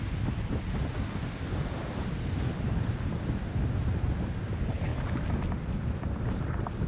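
Wind buffeting a GoPro's microphone while riding a bike at about 14 km/h, over the steady wash of surf breaking along the shore. A few light ticks come in the second half.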